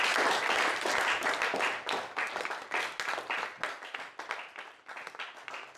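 Audience applauding, loudest at the start and thinning out to scattered separate claps toward the end.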